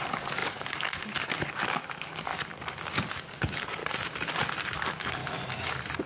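A sheet of paper being handled and crumpled by hand on a tabletop, giving a continuous irregular crinkling and rustling.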